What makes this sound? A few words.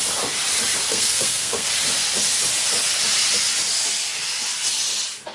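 steam locomotive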